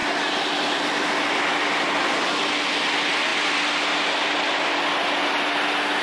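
Fire engine running steadily nearby: a constant hum under a loud, even hiss.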